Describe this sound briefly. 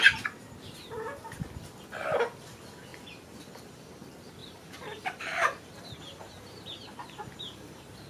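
A flock of Noiler and local-breed hens clucking while they drink.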